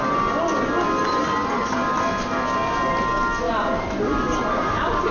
Český Krumlov, Tschechische Republik, Latrán